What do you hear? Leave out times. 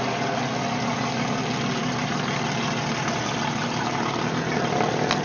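Twin Yamaha 225 hp four-stroke outboards idling steadily out of the water, run on a flushing hose, with water splashing off the lower units.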